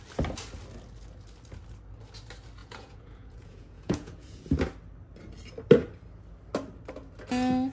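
Unboxing and handling a stainless-steel toaster: cardboard and packaging rustling at first, then scattered clicks and knocks as the toaster is set down and its metal body handled, the loudest knock about five and a half seconds in.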